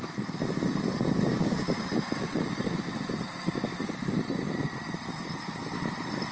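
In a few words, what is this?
tractor engine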